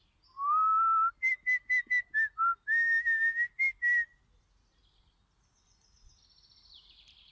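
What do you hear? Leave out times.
A person whistling close to the microphone.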